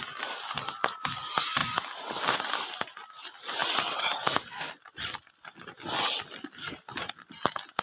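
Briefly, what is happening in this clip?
Rustling and scraping of a cotton blanket and nylon tent fabric.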